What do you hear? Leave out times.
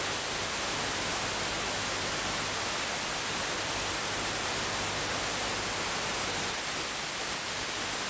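Steady loud hiss of radio static from an analog FPV video receiver's audio, with a low hum underneath that fades in and out.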